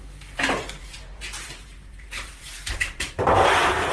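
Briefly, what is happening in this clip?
Plastering with a compressed-air hopper bucket.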